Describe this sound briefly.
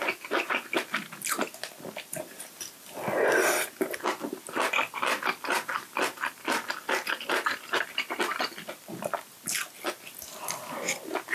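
Close-miked chewing and biting of a person eating: a dense run of quick, wet, irregular mouth clicks.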